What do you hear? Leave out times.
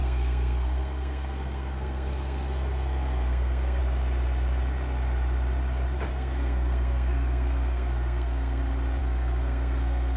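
Heavy diesel engine idling with a steady low drone, with a few faint single clicks over it.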